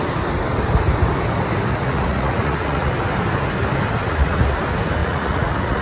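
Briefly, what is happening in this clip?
A shallow river running over rocks, heard as a steady rush of water, with wind buffeting the microphone in irregular low rumbles.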